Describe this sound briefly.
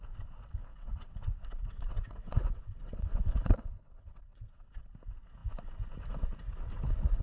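Downhill mountain bike ridden fast over a dirt trail: a constant wind rumble on the camera mic with frequent sharp knocks and rattles from the bike over bumps and roots.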